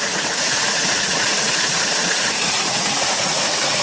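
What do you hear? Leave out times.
Steady rushing and splashing of spring water falling from a carved dragon-head spout, a small waterfall.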